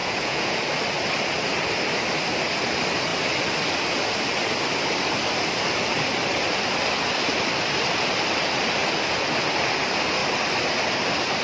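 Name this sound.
stream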